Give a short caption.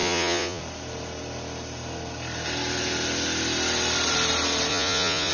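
Three-spindle CNC wood lathe running, turning three wooden blanks at once: a steady motor whine mixed with the noise of the cutters taking wood off.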